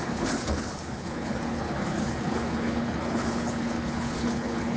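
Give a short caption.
Scania N230UD double-decker bus under way, heard from inside the saloon: a steady diesel engine drone with road and body noise.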